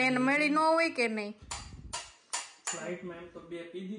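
A drawn-out vocal sound, like a laugh or exclamation, for about the first second. Then a steel spoon clinks and scrapes against small steel bowls and pots in a run of sharp, separate clinks.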